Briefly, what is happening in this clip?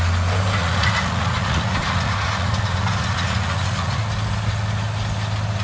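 International 1566 tractor's turbocharged six-cylinder diesel running steadily under load as it pulls a roller mulcher past.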